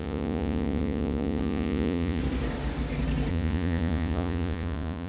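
Full-size Ford Bronco's engine pulling under throttle as the truck drives through a mud hole and passes close by. The note swells a little about a second in, then holds steady.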